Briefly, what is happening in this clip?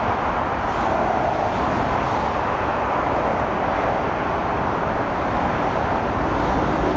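Jet engines of a FedEx Boeing 777 freighter during its landing and runway roll-out, a loud, steady, even roar.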